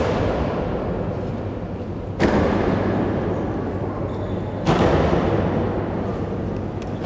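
Honour guard's ceremonial slow march: boots striking the stone floor in unison, four stomps about two and a half seconds apart, each one echoing through the large hall.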